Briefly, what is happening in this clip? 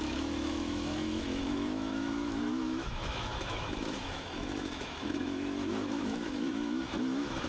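Husqvarna TE250i fuel-injected 250 cc two-stroke enduro motorcycle being ridden, its engine revving up and down over and over as the throttle is worked.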